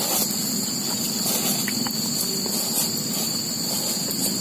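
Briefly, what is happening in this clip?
Chorus of crickets: a steady, unbroken high-pitched buzz in two bands.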